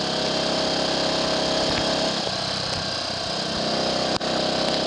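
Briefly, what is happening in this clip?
Small single-cylinder four-stroke engine of a Triumph Trials Cub motorcycle under way, its note climbing and dropping back several times as the throttle is opened and closed.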